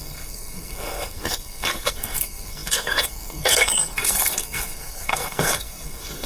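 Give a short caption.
Scattered clicks, knocks and scrapes of loudspeakers, wires and tools being handled on a workbench.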